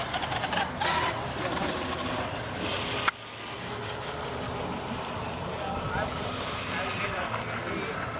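Indistinct chatter of bystanders over a steady background noise, broken by two sharp clicks, one about three seconds in and one near the end, each followed by a sudden drop in level.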